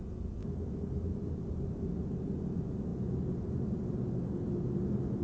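Low, steady rumbling drone with a faint held tone above it, from a dance performance's soundscape, slowly growing a little louder.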